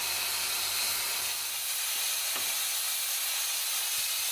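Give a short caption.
Steady hiss of steam from the 1897 Soame steam cart's boiler as it is raised in steam.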